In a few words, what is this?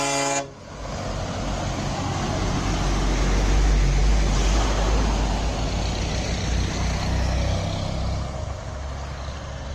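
bus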